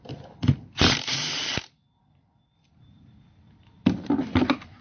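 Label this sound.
power driver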